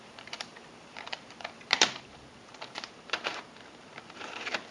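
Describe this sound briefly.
Plastic clicking and clacking of a Triamese twisty puzzle's layers being turned by hand, in quick irregular runs with a few louder clacks.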